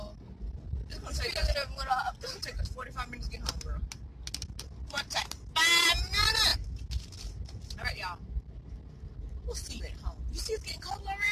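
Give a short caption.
A woman's voice in scattered bursts over the steady low rumble of a car driving, heard from inside the cabin.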